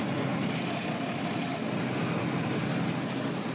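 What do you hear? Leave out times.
Boot sole edge pressed against a spinning sanding wheel on a shoe-finishing machine: a steady, loud rasping grind. The high hiss drops out briefly several times.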